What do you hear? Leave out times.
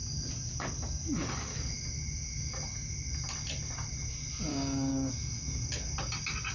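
Steady high-pitched insect chirring, typical of crickets, with a low hum beneath.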